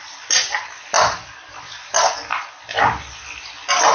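Slotted metal spatula scraping and knocking against a metal wok while stirring shredded cabbage and chopped green bell pepper. About seven sharp strokes, irregularly spaced roughly half a second to a second apart.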